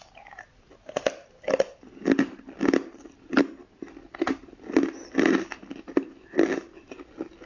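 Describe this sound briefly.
Hard ice blocks coated in matcha powder being bitten and chewed.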